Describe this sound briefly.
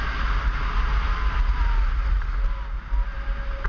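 Wind rushing over the microphone of a camera skiing downhill, a steady low rumble, with the hiss of skis sliding on snow.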